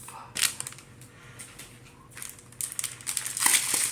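Foil wrapper of a Pokémon card booster pack crinkling as it is handled, with denser, louder crackling in the last second.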